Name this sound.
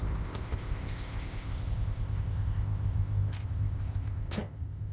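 truck engine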